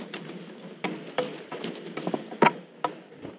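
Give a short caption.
Gloved hands handling ski pole straps and grips: irregular sharp clicks and taps with fabric rustling.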